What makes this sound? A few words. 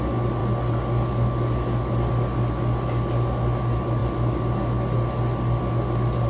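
handling noise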